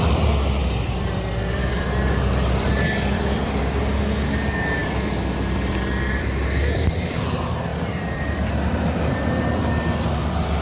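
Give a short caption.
Range Rover L322 engine running at low revs as it crawls up a rocky trail, a steady low rumble that rises and falls a little with the throttle, with a couple of sharp brief knocks.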